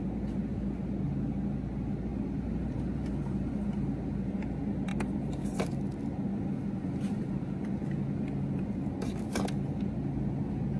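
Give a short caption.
Steady low hum and rumble of a store's refrigerated aisle, with about five short sharp clacks as plastic yogurt cups are dropped into a plastic shopping basket and the basket is handled.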